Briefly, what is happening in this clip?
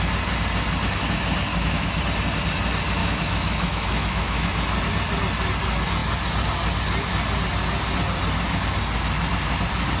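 A 598 cubic-inch supercharged V8 idling steadily, with a belt-driven blower on top.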